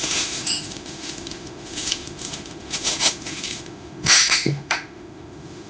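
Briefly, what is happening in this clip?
Folding treadmill being assembled by hand: scattered knocks and clicks of its metal and plastic frame parts being moved and fitted.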